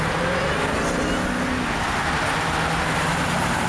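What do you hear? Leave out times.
Performance cars' engines and exhausts revving and accelerating away, the pitch climbing through several gear changes. After a cut, a Dodge Challenger's engine gives a low, steady rumble as it pulls out.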